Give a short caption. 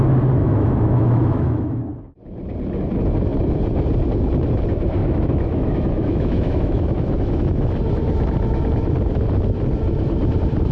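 Local economy train running on the rails.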